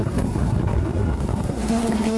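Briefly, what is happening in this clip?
Quadcopter's electric motors and propellers buzzing steadily, with wind noise on the microphone.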